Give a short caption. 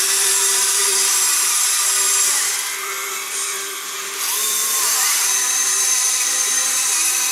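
Small electric motors and gearing of a radio-controlled Doepke Unit dragline crane whining as the machine swings and works its bucket cables, the pitch rising and falling as the motors speed up and slow down.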